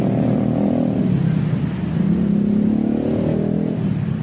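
Motor vehicle engines rising in pitch as they rev or pass, twice: briefly at the start, then more strongly about two seconds in.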